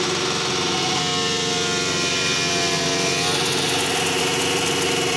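Oil-cooled Suzuki GSX-R inline-four motorcycle engine idling steadily while it warms up.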